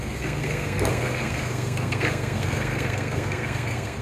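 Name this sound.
engine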